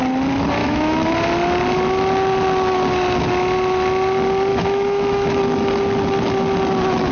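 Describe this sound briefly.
Car engine driving in traffic. After a steady opening tone, the pitch climbs and drops back several times as the car accelerates through the gears.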